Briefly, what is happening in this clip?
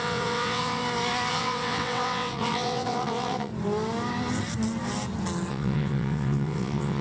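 Racing car engines running hard, the pitch rising and falling over and over as the drivers accelerate, lift and shift through the corners of a dirt track.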